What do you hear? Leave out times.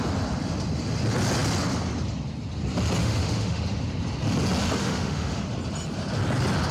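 Double-stack intermodal freight train's well cars rolling past close by.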